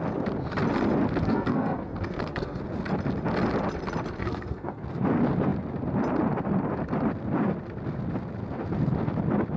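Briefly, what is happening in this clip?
Wind buffeting the microphone and road rumble from a moving Superpedestrian electric scooter, with repeated knocks and thumps from bumps in the road surface. The noise comes in uneven surges, loudest a little before the two-thirds point.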